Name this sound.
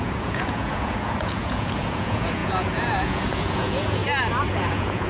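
road traffic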